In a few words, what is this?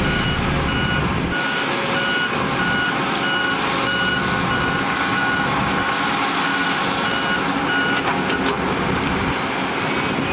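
reversing alarm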